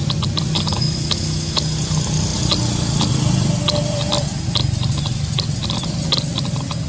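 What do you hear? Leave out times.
Scattered sharp clicks and crackles of a twig and dry leaf litter as a baby monkey gnaws on a twig and moves about.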